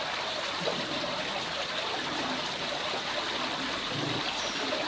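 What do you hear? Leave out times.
Water running or trickling steadily.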